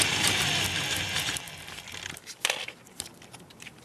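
Remote-control truck running on pavement, heard from a camera on its chassis: a high motor whine falling in pitch as it slows, over rattling tyre noise, fading out about one and a half seconds in. A few light clicks and knocks follow.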